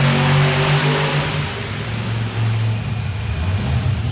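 Monster truck engine revving, its note held high, then dropping in pitch about one and a half seconds in and settling into a rougher, lower running.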